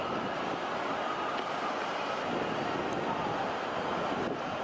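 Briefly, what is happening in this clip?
Steady city ambience: an even din with no single sound standing out.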